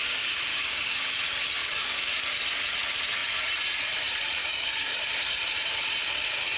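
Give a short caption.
Walk-behind rotary tiller's small engine running steadily under load while its tines churn through stony soil.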